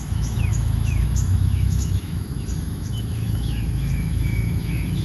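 Rural outdoor ambience: small birds chirping in short calls and quick downward sweeps every second or so over a steady high insect drone and a low rumble.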